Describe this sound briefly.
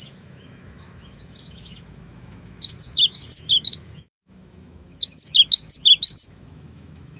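A young cinereous tit (gelatik batu) singing in bursts.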